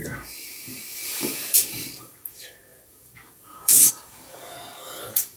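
A few brief soft taps as a small magnetic game stone is set down on a cloth-covered table, the loudest about three and a half seconds in; the stone does not snap onto its neighbours.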